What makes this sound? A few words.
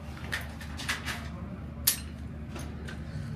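metal clinks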